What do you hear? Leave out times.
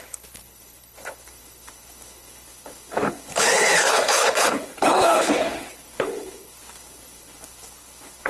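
DeWalt cordless drill-driver sinking wood screws into plywood.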